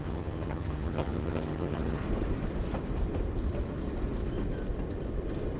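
Train running along the rails: a steady rumble with faint clicks of the wheels on the track, growing slightly quieter toward the end.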